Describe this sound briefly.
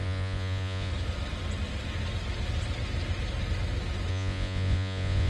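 Diesel engines of a Kansas City Southern SD70ACe and ES44AC locomotive pair running as the slow-moving train approaches, a steady low drone that grows gradually louder.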